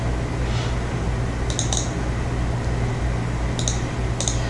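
Computer mouse button clicks, in quick pairs a few times, as folders are opened and closed in a file browser, over a steady low electrical hum.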